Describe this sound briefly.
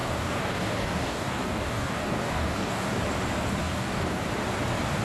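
Steady rush of turbulent river water, an even hiss with no breaks.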